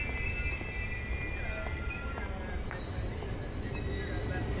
Perugia, Italy - at the train station
sounds of the train station
23 May 2014, 14:31